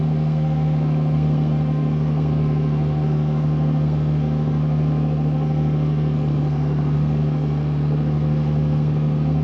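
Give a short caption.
Diesel engine of a Bell 4206D tractor hitched to a tile plow, running steadily close by at a near-constant idle.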